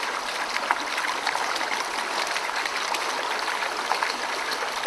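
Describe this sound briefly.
Shallow river water running over stones: a steady flowing noise that jumps louder and softer a few times.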